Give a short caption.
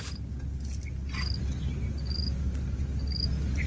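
Outdoor ambience.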